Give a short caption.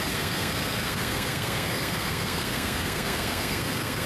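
Heavy rain falling steadily.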